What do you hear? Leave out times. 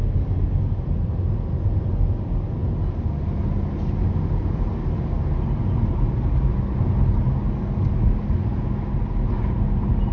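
Steady low rumble of a car driving through city traffic, heard from inside the cabin: road and engine noise.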